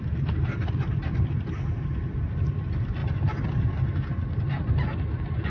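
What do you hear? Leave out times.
Steady low rumble of a moving bus's engine and tyres on the expressway, heard from inside the passenger cabin, with scattered light clicks and rattles.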